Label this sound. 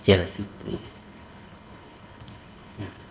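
mouth sounds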